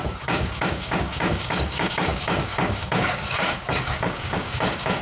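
A utensil beating flour, sugar and milk in a mixing bowl, clicking against the sides at about four strokes a second, mixing it smooth so that no lumps are left.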